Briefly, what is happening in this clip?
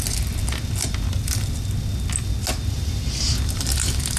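Bead-filled slime being kneaded and squeezed by hand as lotion is worked in, giving about a dozen irregular sharp clicks and pops over a steady low hum.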